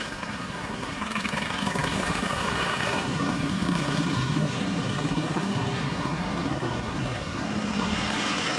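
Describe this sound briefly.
An MW41 diesel multiple unit finishes passing over a level crossing. Road traffic follows: a motorcycle and cars cross the tracks.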